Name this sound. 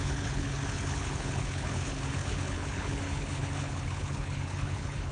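tractor engine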